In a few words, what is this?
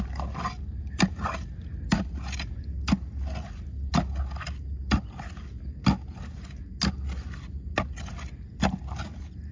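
digging tool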